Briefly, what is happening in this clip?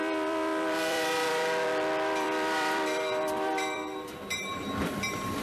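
Diesel freight locomotive's air horn sounding the grade-crossing signal as the train approaches: long, long, short, long. Before the horn there is a low rumble and a bell dinging steadily.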